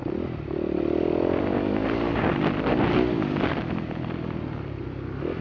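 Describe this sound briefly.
Off-road dirt bike engine running hard, its pitch rising and falling repeatedly as the throttle is opened and closed.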